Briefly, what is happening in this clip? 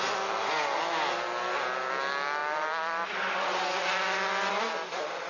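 Superkarts' 250cc two-stroke engines running at high revs on track, several engines overlapping.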